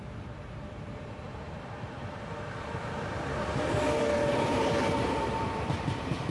Xingzhu St., East Dist., Hsinchu City - Train traveling through
Traffic sound, Train traveling through, Construction sound
Zoom H2n MS+XY